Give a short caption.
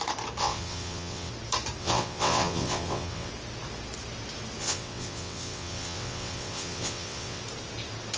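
Handling noise from a Stihl MS 193 chainsaw's plastic body being turned over and set down on a sheet-metal bench.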